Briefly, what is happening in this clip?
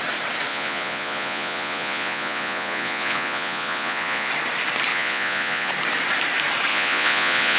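Model railway wagons rolling along the track.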